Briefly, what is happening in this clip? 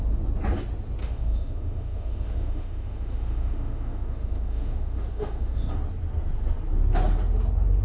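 Volvo B7TL double-decker bus on the move, its Volvo D7C six-cylinder diesel and driveline whine heard from the upper deck.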